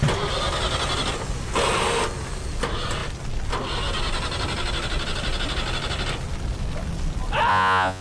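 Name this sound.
car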